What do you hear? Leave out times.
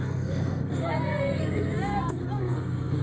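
Tour boat's engine droning steadily, with people's chatter.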